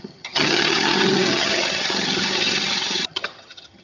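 Small cordless power tool running steadily for nearly three seconds to back out a 13 mm retaining bolt, then cutting off suddenly, followed by a few light clicks.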